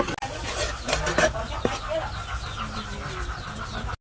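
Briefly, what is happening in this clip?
Metal spoon and ladle clinking and scraping against an aluminium cooking pot as food is stirred, in sharp irregular clicks. Chickens cluck in the background.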